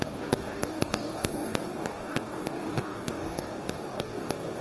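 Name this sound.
ambulance engine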